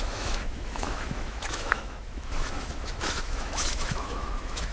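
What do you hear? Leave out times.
Footsteps walking through dead leaves and twigs on a forest floor: irregular crunches and rustles with an occasional sharp snap, over a steady low rumble.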